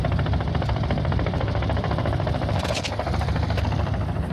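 Piston engine and propeller of a light single-engine plane taxiing close by: a fast, even buzz over a low rumble that eases off slightly toward the end. A sharp click about three seconds in.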